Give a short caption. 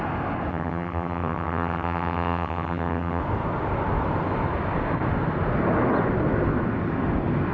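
Airbus A321 jet engines at takeoff thrust: a steady loud roar.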